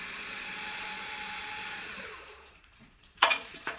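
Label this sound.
drill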